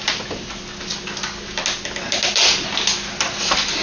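Irregular light clicks and taps, the loudest about two and a half seconds in, over a steady low electrical hum.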